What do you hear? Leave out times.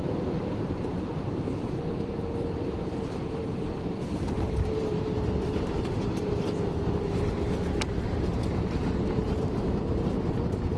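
Cabin noise of an Airbus A320-216 on its landing roll, heard from a window seat over the wing: a loud, steady rumble of the engines and the wheels on the runway, with a steady hum drifting slowly lower in pitch as the jet slows.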